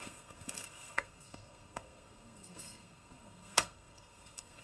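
A small hatchet with a piece of firewood wedged on its blade is knocked down onto a wooden chopping block to split it. There are a few light knocks, then one sharp chop near the end.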